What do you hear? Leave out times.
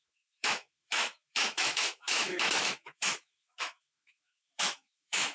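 Hammer blows on a bamboo frame, in quick runs of sharp knocks with short pauses between them.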